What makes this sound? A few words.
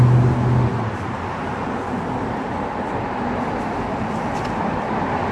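vehicle engine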